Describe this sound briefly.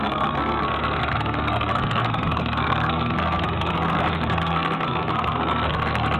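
Kymco Quannon 125cc motorcycle engine running while riding, its pitch shifting a few times with speed, over steady wind and road noise.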